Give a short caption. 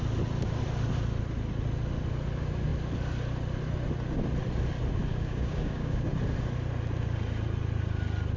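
Motor scooter running steadily while being ridden, with wind and road noise over the engine.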